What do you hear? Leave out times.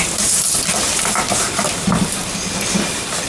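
Sliced raw onion being pulled apart by hand and dropped into a plastic bowl of raw minced beef: soft, crackly rustling with a few light knocks.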